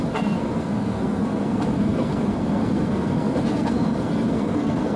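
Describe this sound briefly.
ČD Cargo class 742 diesel locomotive's engine running as it moves a rake of open freight wagons slowly, with scattered clicks from the wheels over the rail joints.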